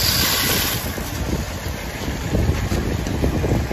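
Garden hose spraying water onto a car's alloy wheel and tyre, a steady hiss that stops about a second in. Low wind rumble on the microphone fills the rest.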